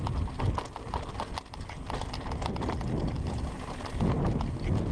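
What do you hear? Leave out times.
Mountain bike riding down a dirt singletrack, heard from the rider's camera: tyres rolling over dirt and bumps, with the bike rattling and clattering in an uneven rhythm.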